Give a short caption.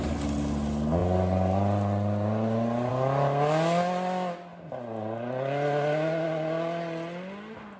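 Subaru Impreza rally car's flat-four engine accelerating hard out of a gravel corner and away, its pitch climbing and dropping sharply at each gear change.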